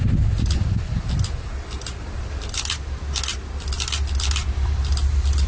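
Low steady rumble of the distant Class 59 diesel locomotive approaching, growing toward the end, with short high scratchy chirps repeating irregularly over it.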